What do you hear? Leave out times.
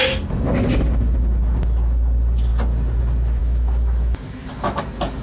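Clicks and knocks of plastic casing, wiring and circuit boards being handled as a CRT monitor is taken apart.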